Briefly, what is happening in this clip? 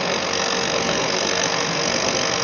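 Steady hiss with faint high-pitched tones from running lab equipment.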